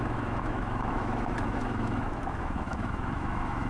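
Yamaha XT 600 E's single-cylinder four-stroke engine running at a steady pitch as the bike climbs a loose, rocky trail, with a few faint ticks over it.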